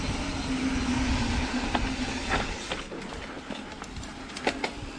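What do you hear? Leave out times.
Mountain bike ridden fast down a dry dirt singletrack: wind rushing over the microphone and tyres rumbling over the dirt, with scattered clicks and knocks of the chain and frame rattling over bumps.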